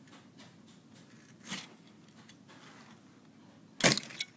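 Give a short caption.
Short clicks and rattles.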